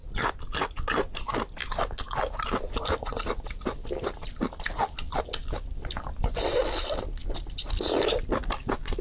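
Close-miked chewing of cooked whole baby octopus: rapid wet clicks and smacks of biting and mouth noise, with two longer, louder slurps about seven and eight seconds in.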